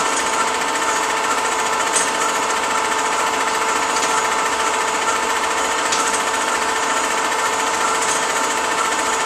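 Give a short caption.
Home-movie film projector running: a steady mechanical whirr and clatter with a constant hum, broken by a few sharp ticks.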